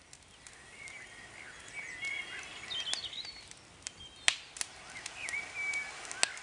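Birds singing and calling, with a few sharp snaps from a small wood campfire, the loudest about halfway through.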